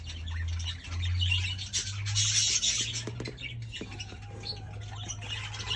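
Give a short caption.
Budgerigars chattering with rapid, irregular chirps and squawks.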